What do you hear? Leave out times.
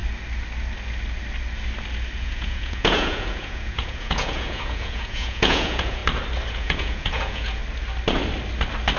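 Gloved punches landing on a heavy punching bag.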